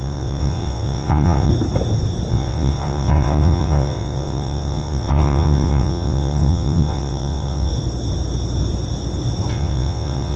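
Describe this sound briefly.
Fireworks going off over the harbour.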